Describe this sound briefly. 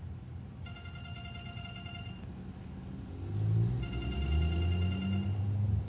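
Telephone tones of a cell phone call that goes unanswered.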